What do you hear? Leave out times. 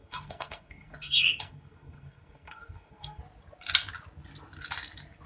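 A person chewing and biting snack food close to the microphone, in irregular bursts of bites.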